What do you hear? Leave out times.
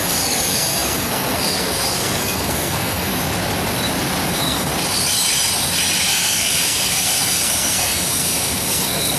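Freight train's autorack cars rolling past, a steady rumble and rattle of steel wheels on rail.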